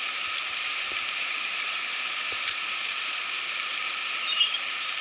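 Mountain headwater stream rushing steadily over rocks, with a few faint clicks.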